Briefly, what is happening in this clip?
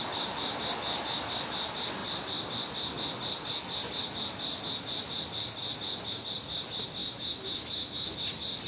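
An insect chirping steadily: an even, high-pitched pulsing call that keeps on without a break, over a faint hiss.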